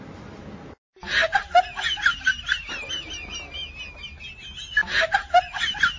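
A high, snickering, laugh-like chatter over a high wavering whistle-like tone, starting about a second in after a brief dead gap. The same pattern starts over about every four seconds.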